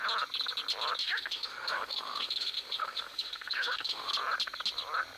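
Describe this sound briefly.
Leopard frog (Rana pipiens) mating calls.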